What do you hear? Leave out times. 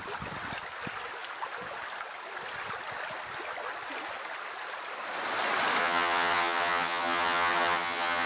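Small forest stream running over a shallow riffle.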